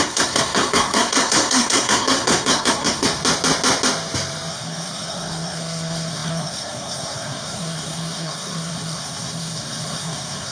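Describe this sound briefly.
Body hammer striking a steel tailgate panel over a dolly along a fresh gas-weld seam, planishing it to relieve the weld.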